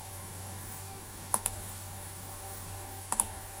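Computer mouse button clicking a few times, a second or two apart, each click placing a point of a polygonal lasso selection in Photoshop. A faint steady electrical hum runs underneath.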